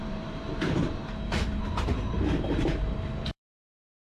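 Plastic toys clattering and knocking as they are handled and dropped from a plastic bin into a cardboard box, with about half a dozen separate knocks over a faint steady hum. The sound cuts off suddenly about three and a half seconds in.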